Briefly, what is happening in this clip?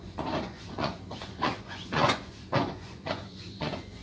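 Handheld garment steamer being worked down a hanging garment.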